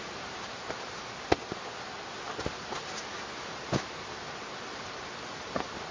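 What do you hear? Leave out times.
Wool blanket and pillow being handled and smoothed out on a canvas bedroll: fabric rustling, with two sharp clicks, over a steady hiss.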